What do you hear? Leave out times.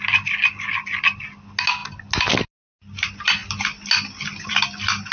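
Metal spoon stirring a thick mayonnaise-based sauce in a glass bowl, with quick repeated clicks and scraping of the spoon against the glass.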